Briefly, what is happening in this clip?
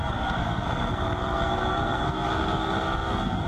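1969 Honda SL90's small single-cylinder four-stroke engine running at road speed, with wind buffeting the microphone.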